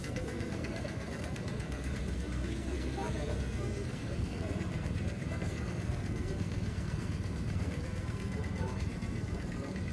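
Busy city street ambience: crowd chatter over a low traffic rumble, with the rapid ticking of a pedestrian crossing signal in its walk phase, clearest near the start and again in the last few seconds.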